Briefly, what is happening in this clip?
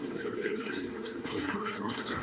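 Chicken curry gravy bubbling and sizzling in a pan on the stove.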